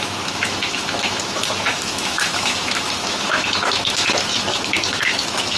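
Egg and masoor dal pakoras shallow-frying in hot oil in a wok on medium flame: a steady sizzle full of small crackles and pops, as the second side cooks. There is one sharp tap near the end.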